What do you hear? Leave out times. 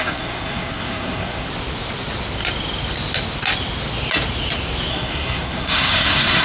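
Onions and shrimp frying in a pan over a charcoal fire, a faint steady sizzle broken by several sharp clicks of metal tongs against the pan as they are stirred.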